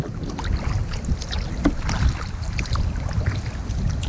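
Kayak paddling on open water: small splashes and drips from the paddle blades, with wind rumbling on the microphone throughout.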